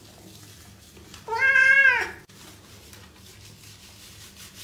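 Wet tabby cat meowing once while being bathed, a loud drawn-out meow about one and a half seconds in that rises and then falls in pitch.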